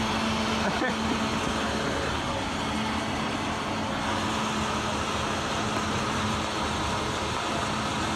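Commercial countertop blender running steadily, a constant motor whirr with a low hum, while it mixes a mint margarita.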